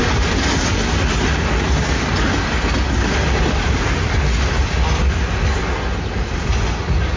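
Loaded sand and gravel hopper cars of a freight train rolling past on the rails, a steady rumble of wheels on track that thins out over the last couple of seconds as the end of the train moves away.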